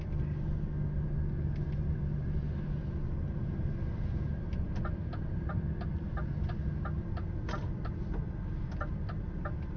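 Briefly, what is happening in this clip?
DAF heavy recovery truck's diesel engine running steadily under way, heard from inside the cab as it tows a loaded lorry.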